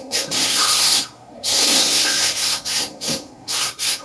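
Aerosol can of chalkboard spray paint hissing as it sprays: several short bursts, with two longer sprays of about a second each in the first half.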